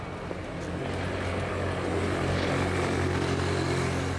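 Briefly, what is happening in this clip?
A motor vehicle passes close by.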